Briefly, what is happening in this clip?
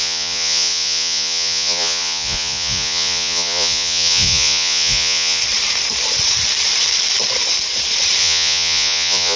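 Glass noodles, egg and cabbage sizzling in a hot wok while a metal spatula stirs and turns them, with scattered light taps and scrapes of the spatula on the wok.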